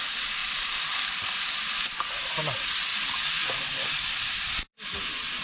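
Food sizzling and frying in a metal pan over an open wood fire, with a spoon stirring it. The sound cuts out for an instant about four and a half seconds in.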